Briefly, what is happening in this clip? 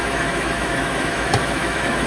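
Electric stand mixer running steadily, its wire whisk beating a thin liquid egg-and-milk mixture in a stainless steel bowl, with a few brief clicks.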